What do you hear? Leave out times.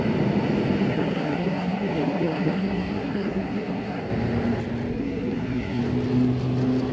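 Train running noise: a steady whine over a rumble.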